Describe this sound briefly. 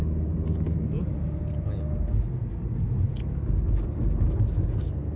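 Steady low rumble of a car's engine and tyres, heard from inside the cabin while driving along a road.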